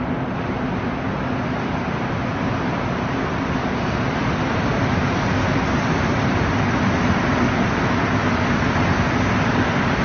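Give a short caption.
Montreal Metro MR-73 rubber-tyred subway trains running alongside a station platform.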